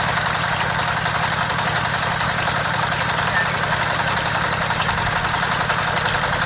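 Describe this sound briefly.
Small motor driving a mini water pump, running steadily with a low hum, while its spout pours a stream of water that splashes onto gravel.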